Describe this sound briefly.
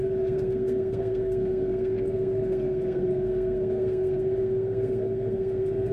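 Kubota tractor's diesel engine running steadily with its front-mounted snowblower engaged and throwing snow, a steady high whine riding over the engine note.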